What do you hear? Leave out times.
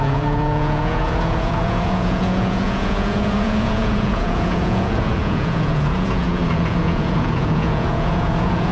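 SEAT Leon Cupra race car's engine heard from inside the cabin under hard driving.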